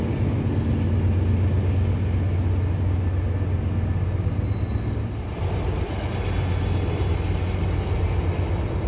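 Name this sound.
diesel locomotive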